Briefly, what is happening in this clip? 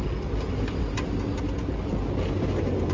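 Cockpit noise of a Bombardier Dash 8 Q400 landing.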